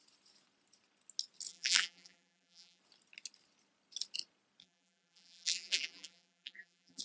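Strands of tiny seed beads rustling and clicking against each other as a tangled multi-strand necklace is handled, in a few short bursts, the loudest about one and a half seconds in.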